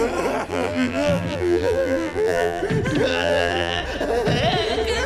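A man's dubbed voice laughing hysterically, the pitch wobbling up and down without words, with a deeper low swell about every second and a half.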